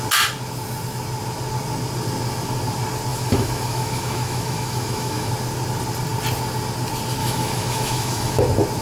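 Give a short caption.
Hard plastic clacks and clicks, a dozen or so at uneven intervals, as clear UV-cured resin panels set with neodymium magnets are handled and snapped together edge to edge. A steady low hum runs underneath.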